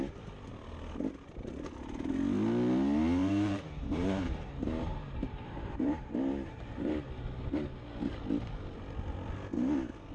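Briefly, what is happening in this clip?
Dirt bike engine revving up and falling back again and again as it is ridden along a trail, with the pitch rising on each burst of throttle.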